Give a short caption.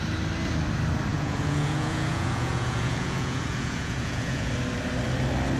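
A procession of vintage two-stroke snowmobiles passing one after another. Their engines run continuously, and the pitch rises and falls as each machine goes by.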